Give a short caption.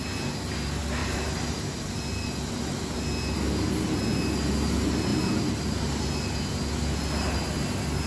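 Robotic arc welding.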